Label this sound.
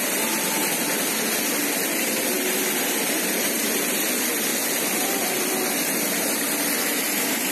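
water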